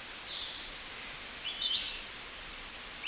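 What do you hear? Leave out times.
Small songbirds chirping and trilling: many short, high calls overlapping throughout, with a few rapid trills, over a faint steady hiss.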